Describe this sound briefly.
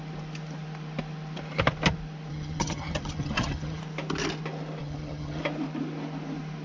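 Cooking gear being handled and packed into a wooden storage box: irregular clatter, clinks and knocks as an electric grill plate, plastic containers and a utensil tray are set down and shuffled, over a steady low hum.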